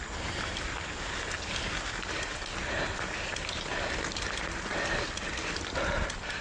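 Mountain bike rolling along a dirt trail: steady tyre noise on dirt and gravel with frequent sharp clicks and rattles from the bike, and wind buffeting the microphone.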